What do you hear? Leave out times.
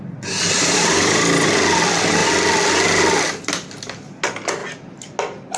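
Sewing machine stitching a single centre seam through layered fabric pieces.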